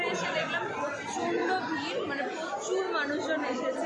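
Crowd chatter: many people talking at once in a large, busy indoor hall.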